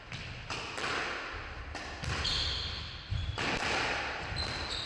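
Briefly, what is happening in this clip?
Squash rally: the ball being struck by racquets and smacking off the court walls in quick, echoing hits, with sneakers squeaking on the wooden floor. Two rallies.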